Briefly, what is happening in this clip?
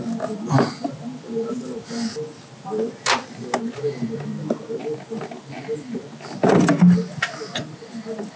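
Hand work on an engine's air intake: scattered clicks and knocks from hose clamps and tools, and rubber and plastic handling as the intake hose is worked loose and pulled off the throttle body.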